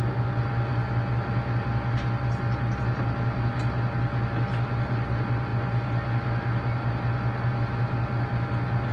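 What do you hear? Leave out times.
Amana packaged window air conditioner running with its compressor on: a steady low hum with a few fainter steady tones above it.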